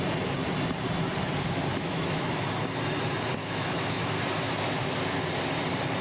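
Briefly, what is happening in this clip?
Steady loud rush with a low hum from a parked turboprop airliner's engine running.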